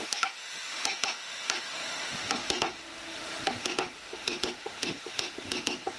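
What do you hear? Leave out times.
Wood chisel cutting a mortise into a log.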